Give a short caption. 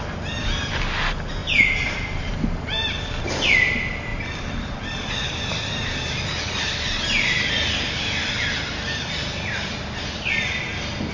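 Short, high chirping calls, each sliding down in pitch, repeated a dozen or so times at irregular intervals over steady outdoor background noise.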